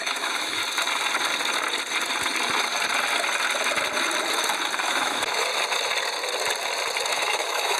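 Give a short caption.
Clockwork O gauge 0-4-4 tank locomotive running, a fast, dense clatter from its high wheel flanges striking the sleepers, which makes it bounce along the track.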